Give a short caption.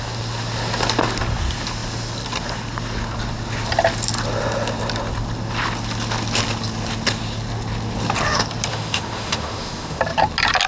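A tree climber's hands, rope and gear moving against oak branches: scattered clicks, scrapes and rustles.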